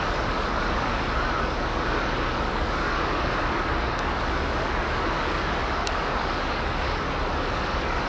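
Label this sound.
ambient noise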